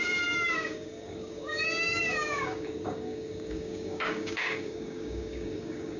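A tabby-and-white kitten meowing twice, two long meows that rise and then fall in pitch. About four seconds in come two sharp knocks, over a faint steady hum.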